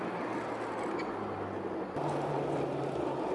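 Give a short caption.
Steady running noise of a 5-inch gauge railbus on its track: a low motor hum over a rushing rumble.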